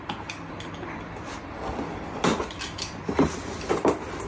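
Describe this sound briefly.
Cardboard router box being handled and opened on a table: scattered knocks, taps and scrapes of the box and its lid, with a few longer sliding sounds.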